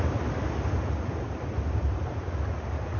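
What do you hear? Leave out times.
Sea surf and wind: a steady rushing noise with a low rumble beneath.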